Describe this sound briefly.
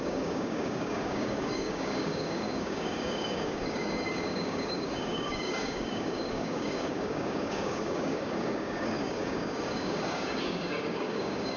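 Bombardier R62A subway train pulling into the station, its wheels running on the rails in a steady rumble, with short thin squeals from the wheels now and then.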